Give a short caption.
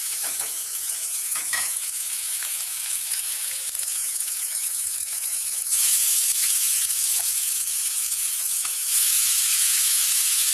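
Marinated chicken pieces with an egg-and-cornflour coating sizzling in hot oil in an aluminium wok.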